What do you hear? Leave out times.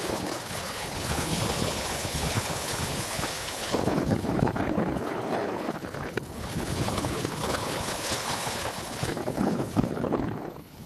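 Wind buffeting the microphone of a camera carried by a moving skier.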